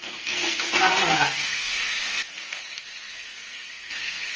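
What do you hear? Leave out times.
Tomatoes, onions and chana dal sizzling in oil in a steel kadai, stirred with a metal spoon that scrapes and clicks against the pan.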